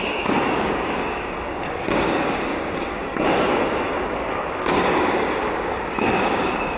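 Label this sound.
tennis ball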